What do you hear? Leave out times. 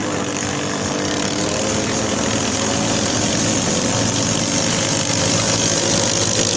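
Small-engine racing boats (ketinting) running flat out down the river, a steady, high-revving engine drone over the hiss of spray. It grows louder as the boats come closer.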